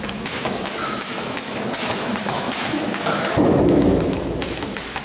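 Feet of a leaping dancer striking a tiled floor: irregular sharp taps and slaps, with a heavy landing thud about three and a half seconds in.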